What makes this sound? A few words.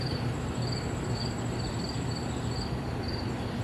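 cricket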